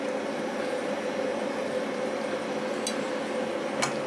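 Steady hum and hiss of a running home distillation rig, with one light click about three seconds in.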